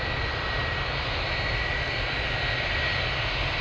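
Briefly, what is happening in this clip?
Jet airliner engines running with a steady roar and whine.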